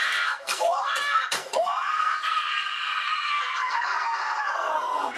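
A boy screaming in a rage: short yells mixed with a few sharp knocks as a keyboard is slammed on the desk, then one long scream of about three seconds.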